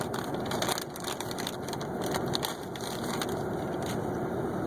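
Irregular dry crunching and crackling, a quick run of sharp clicks that stops about four seconds in, over a steady low background hum.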